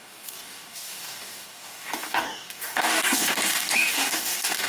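Items and their plastic wrappers being handled: a few sharp clicks about two seconds in, then a loud stretch of crinkling and clicking.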